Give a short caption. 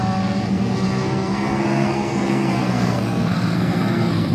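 Several small racing motorcycles, a Moriwaki 250 MD among them, running on track: overlapping engine notes rise and fall as the bikes accelerate, shift and brake through the corners.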